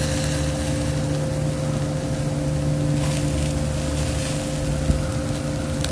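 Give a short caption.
A steady low drone with several fixed tones, like a motor running, with a few faint ticks over it.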